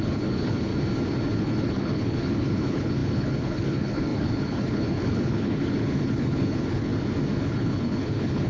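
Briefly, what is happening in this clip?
Boeing 777 cabin noise on approach to landing: a steady rush of jet engines and airflow, with two thin steady whines above it.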